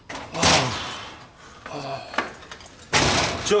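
An interior door bangs open about three seconds in, followed at once by a man's voice calling out.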